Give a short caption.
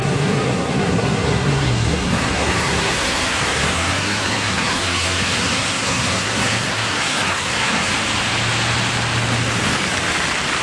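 Traffic on a wet, slushy street: a steady hiss of tyres on wet pavement throughout.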